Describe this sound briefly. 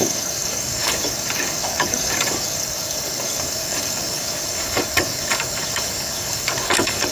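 Scattered knocks and taps from hand work on bamboo, over a steady high drone of insects.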